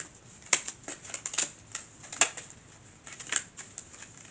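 Tarot deck being shuffled by hand: a string of sharp card clicks and snaps at uneven intervals.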